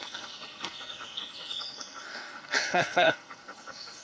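Dog panting faintly while sitting in a mud puddle to cool off in the heat, with two short, loud vocal sounds close together about three seconds in.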